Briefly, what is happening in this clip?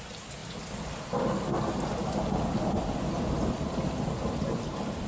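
Thunder over steady rain.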